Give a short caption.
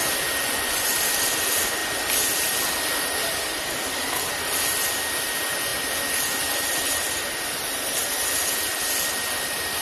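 Dyson V11 Absolute Pro cordless stick vacuum switching on and running steadily with a constant high whine, its crevice tool sucking up loose tea leaves, lentils, rice and wheat from the grooves of a test board. A few small ticks come through as debris is pulled in.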